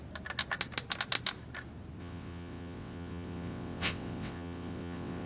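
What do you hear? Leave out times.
A small tin can knocking and rattling as it is moved, each clink with a light metallic ring.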